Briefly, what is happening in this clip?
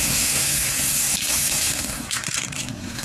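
Aerosol spray-paint can spraying: long hissing sprays broken by short pauses.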